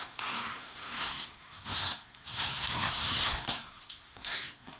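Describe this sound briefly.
A cardboard box being opened: a blade slitting the packing tape, and the cardboard flaps scraping and rustling, in irregular bursts.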